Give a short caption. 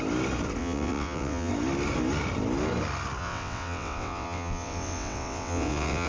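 Enduro motorcycle engine revving hard on a steep dirt climb, its pitch rising and falling again and again as the throttle is worked.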